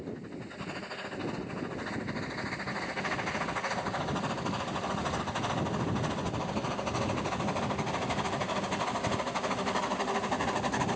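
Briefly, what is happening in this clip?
Narrow-gauge steam locomotives working a passenger train.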